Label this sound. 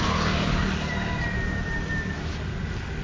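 knife chopping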